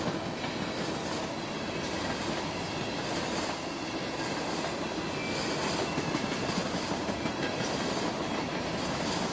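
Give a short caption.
Freight train of covered hopper cars rolling past at close range: a steady rumble and clatter of steel wheels over the rails, with faint wheel squeals now and then.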